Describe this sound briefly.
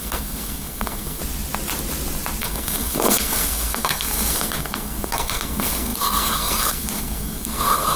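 Close-miked handling of small pebble-shaped soaps: a dense, continuous run of crisp taps, scratches and crackles.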